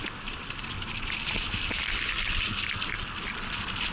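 Tyres rolling across the wooden planks of a footbridge: a dense crackling clatter of many small knocks from the boards.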